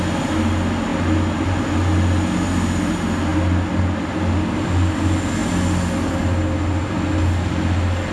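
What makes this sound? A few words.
train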